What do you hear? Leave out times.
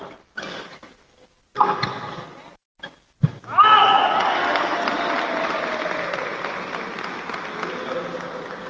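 Badminton rally.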